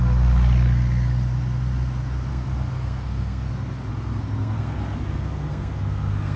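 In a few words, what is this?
motor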